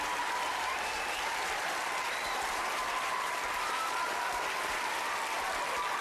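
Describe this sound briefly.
Large audience in a tiered lecture theatre applauding steadily and loudly throughout.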